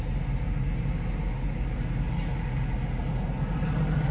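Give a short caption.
Steady low engine rumble heard from inside a car.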